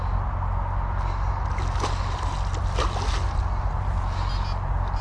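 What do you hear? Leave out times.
A hooked carp splashing at the surface close to the bank as it is played toward the landing net, in irregular bursts.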